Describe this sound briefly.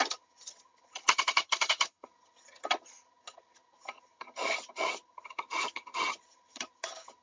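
Pneumatic air stapler firing staples into the boards of a wooden pallet in several quick runs of shots, with knocks and scrapes of the wooden parts being moved on the bench in between.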